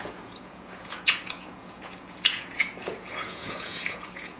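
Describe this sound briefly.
Close-miked mouth sounds of a person eating spicy chicken feet.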